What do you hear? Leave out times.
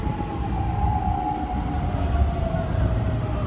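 Keikyu New 1000 series 1800-subseries electric train pulling into a platform. Its Toyo Denki IGBT VVVF inverter and traction motors give a whine that falls steadily in pitch as the train brakes, over the low rumble of wheels on rail.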